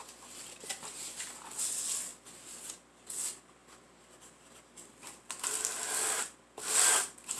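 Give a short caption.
A small wooden dollhouse stove piece sanded by hand, rubbed back and forth on a flat sheet of sandpaper. After some light handling taps.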